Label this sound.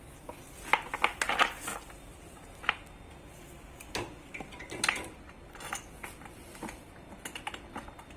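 exercise machine parts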